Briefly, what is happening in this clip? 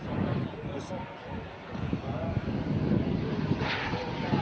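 Twin JetCat P200 turbojets of a Cri-Cri microjet in flight.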